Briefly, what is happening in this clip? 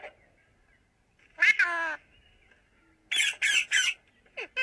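Parakeets calling.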